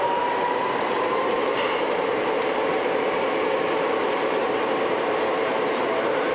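O gauge three-rail model diesel locomotives running slowly along the track: a steady whine with a faint drift in pitch over a steady background din.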